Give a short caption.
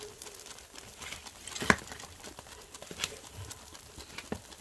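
Salted mackerel grilling over a wood fire, its fat spitting and crackling in scattered sharp pops over a faint steady hiss.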